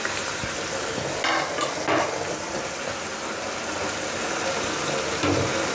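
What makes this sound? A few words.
frying pan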